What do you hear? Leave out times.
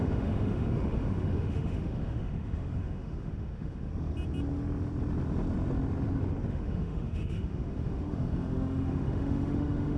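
Royal Enfield Himalayan 450's single-cylinder engine pulling steadily at highway speed, its pitch slowly climbing as the bike gathers speed, with heavy wind noise on the microphone.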